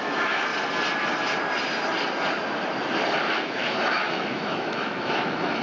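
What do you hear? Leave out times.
Dassault Falcon 900's three turbofan engines at takeoff power.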